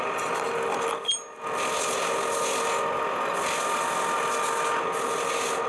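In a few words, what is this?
lathe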